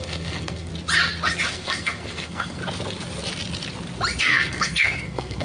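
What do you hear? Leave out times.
Long-tailed macaques giving short, high-pitched squeals and chirps.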